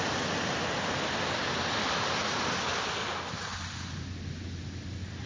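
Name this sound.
ocean waves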